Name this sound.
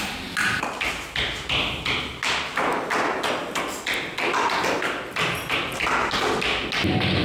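tapping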